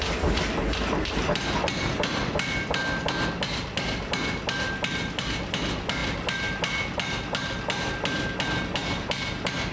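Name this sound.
power hammer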